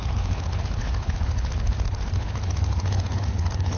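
Top Dragster race car engines idling at the starting line: a steady low drone with fine, rapid, even ticking on top.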